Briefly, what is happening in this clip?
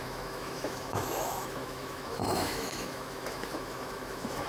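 Embroidery needle popping through fabric held taut in a wooden hoop, with the thread drawn through after each stitch.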